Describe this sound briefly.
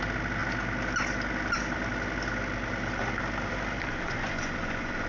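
Humidifier running with a loud, steady hum.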